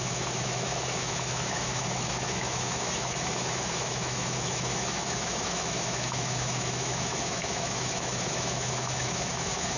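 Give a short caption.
Kettle of water and melting beeswax cappings boiling hard: a steady bubbling, hissing rumble with a low hum underneath.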